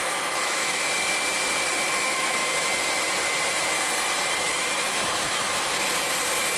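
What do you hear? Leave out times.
Jet airliners on final approach, a twin-engine Boeing 777 passing low overhead.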